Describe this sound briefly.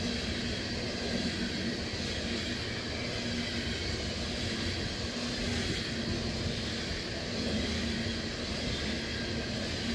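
Freight train of coal gondolas rolling past at speed: a steady, loud rumble and rattle of steel wheels on rail, with a thin metallic wheel squeal running over it.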